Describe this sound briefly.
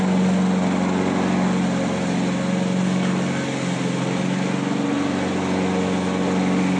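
Honda walk-behind lawn mower's single-cylinder four-stroke engine running steadily under load as it is pushed across the grass cutting, its level swelling and easing a little as it moves.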